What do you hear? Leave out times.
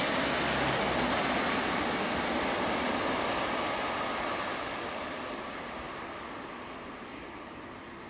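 Boeing 767 jet airliner passing low overhead on landing approach. The engine whine and rush build.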